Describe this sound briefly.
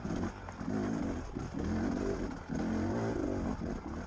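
Enduro dirt bike engines revving and blipping the throttle while riding over rocks, across several spliced clips.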